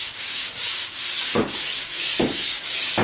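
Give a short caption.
Sanding pole with a swivel head rasping sandpaper back and forth across a drywall ceiling in quick, even strokes, scuffing the last remnants of popcorn texture off the old discoloured sheetrock.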